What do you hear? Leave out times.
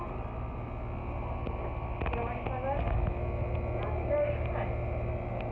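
Handling noise from a hand-held recording device: scattered knocks and bumps.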